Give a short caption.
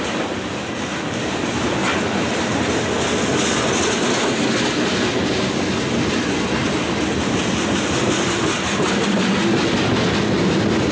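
Freight train of tank cars rolling past: a steady rumble of steel wheels on rail, with clacking as the wheels cross rail joints.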